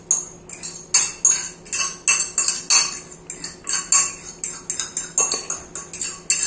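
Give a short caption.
Metal fork scraping and tapping against a small ceramic bowl in quick, irregular strokes, scraping grated lemon zest out into a mixing bowl. A faint steady hum runs underneath.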